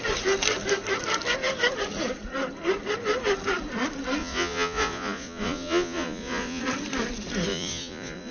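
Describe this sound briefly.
Scale RC rock crawler's 550-size brushed electric motor and metal drivetrain whining and rasping as it crawls over rocks, the pitch wavering up and down with the throttle.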